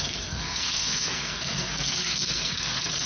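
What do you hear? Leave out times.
Kitchen faucet running into a sink as muddy beet greens are rinsed.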